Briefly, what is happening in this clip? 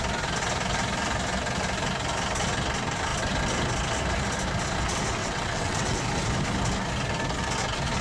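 Vehicle engine and road noise heard from inside the cabin while driving: a steady, loud rumble.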